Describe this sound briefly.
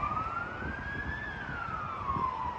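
Emergency vehicle siren wailing.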